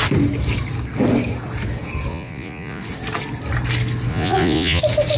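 Water running from a garden hose and splashing onto wet concrete.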